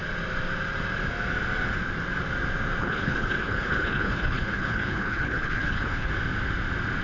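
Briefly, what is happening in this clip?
Steady rushing wind and road noise picked up by a bike-mounted GoPro while riding.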